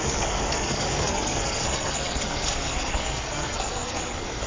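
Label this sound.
rain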